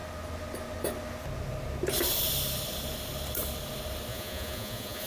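DC TIG arc from an Everlast PowerTIG 210 EXT at about 92 amps, struck with a high-frequency start to tack carbon steel pipe. A sharp crack about one and a half seconds in as the arc lights, then a steady hiss that fades and comes back near the end, with a few sharp clicks.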